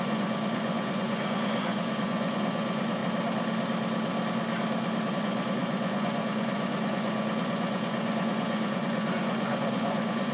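A steady low mechanical hum with a fast, even flutter, unchanging throughout.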